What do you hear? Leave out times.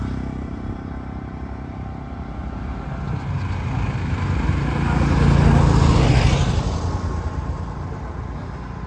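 Small-engined road traffic passing close by: motorcycles and three-wheeled auto-rickshaws, their engines swelling and fading as each goes past.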